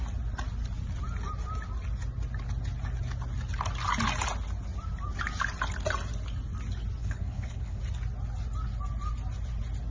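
Water splashing and sloshing in a filled sink as hands wash a baby macaque, with two louder splashes about three and a half and five and a half seconds in, over a steady low hum.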